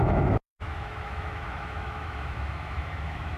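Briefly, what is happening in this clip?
Jet airliner engines at an airport.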